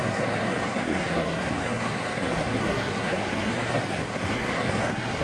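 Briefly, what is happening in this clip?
Golf cart driving steadily along a cart path: a loud, even engine drone with a rushing noise over it.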